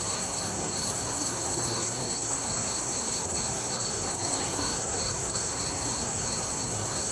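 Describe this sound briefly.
Insects chorusing: a steady high-pitched drone with a thinner, evenly pulsing chirp just below it.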